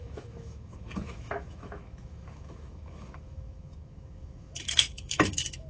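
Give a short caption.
Scattered metallic clinks, taps and knocks as C-clamps and hand tools are handled against a plastic front lip spoiler being fitted under a car's bumper. The clicks come in clusters.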